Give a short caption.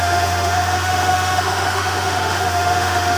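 Heavy diesel construction machinery running steadily with a low, even engine hum.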